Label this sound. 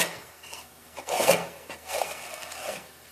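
trowel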